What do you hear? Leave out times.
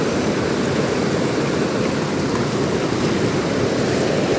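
Fast mountain river rushing over boulders.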